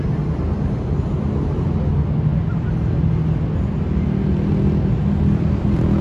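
Steady city road traffic: car engines running and passing along a busy street, a continuous low rumble.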